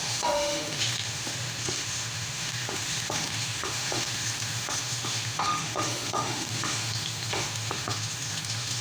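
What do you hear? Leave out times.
Garlic and onion sizzling in hot oil in a wok as they are sautéed, with a spatula stirring through them.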